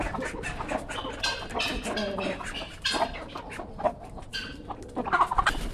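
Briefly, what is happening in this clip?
Domestic turkeys and other farmyard fowl clucking and calling, many short overlapping calls.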